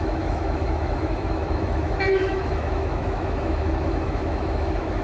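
V/Line N class diesel locomotive's engine running steadily, with one short toot of its Leslie RS5T air horn about two seconds in.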